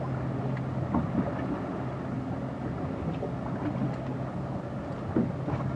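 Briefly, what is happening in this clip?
Fishing boat's engine running with a steady low hum, over a wash of water and wind noise, with a few faint knocks.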